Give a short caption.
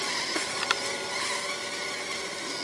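Honey bees buzzing over an open hive: a steady, many-pitched hum from a mass of bees, stirred up by alarm pheromone.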